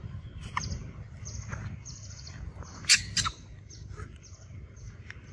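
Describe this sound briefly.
Young long-tailed macaque giving short, sharp high screams as an adult grabs and wrestles it.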